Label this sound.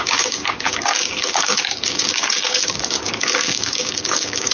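pouring liquid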